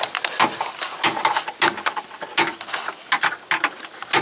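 Irregular sharp metallic clicks and clinks, a few to several per second, from a wrench working the steering-box mounting bolts under the 4x4's chassis. The bolts have torn through the chassis rail.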